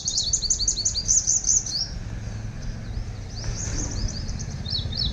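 Sunbirds calling in fast runs of high, sharp chirps: a string of about two seconds at the start, a shorter run near the middle, and a few quick falling notes near the end.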